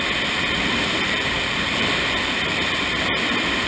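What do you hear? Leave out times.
Steady running noise of sludge-removal machinery, an even mechanical hum and rush without separate knocks or changes.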